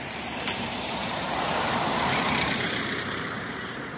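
A road vehicle passing by, its noise swelling to a peak about two seconds in and then fading, over steady outdoor traffic noise. A short sharp click just under a second in.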